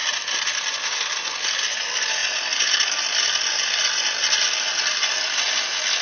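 SDS drill serving as the spit-roast rotisserie's drive motor, running steadily and turning the spit through a chain drive: an even, hiss-like whirr with no breaks.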